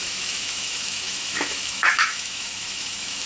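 Onion-tomato masala sizzling steadily in oil in a frying pan. A little after the middle come a few sharp knocks of a wooden spatula against the pan, the loudest sounds.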